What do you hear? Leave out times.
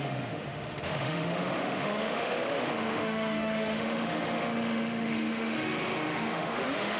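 Square-body GMC pickup's engine revved hard while the truck ploughs through a deep mud hole.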